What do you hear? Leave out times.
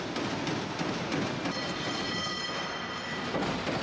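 LVD/Shape Delta 1500 CNC punch press running, with a dense, rapid clatter of repeated strokes and moving parts.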